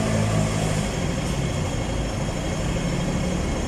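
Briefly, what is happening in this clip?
Steady low hum of idling vehicle engines in city street traffic.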